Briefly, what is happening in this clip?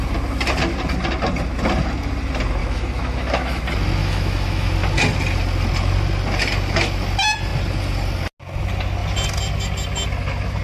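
Heavy diesel engines working. First a JCB 3DX backhoe loader runs with scattered knocks as it digs and dumps soil. After a brief drop-out, the four-cylinder diesel of a Mahindra 575 DI tractor pulls a fully loaded trolley.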